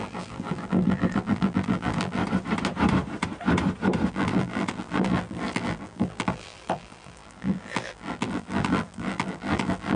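Masking tape being picked and peeled off cured epoxy with a knife blade: a run of irregular crackling, tearing and scraping, with a short lull about two-thirds of the way through. The tape is stuck fast in the hardened epoxy.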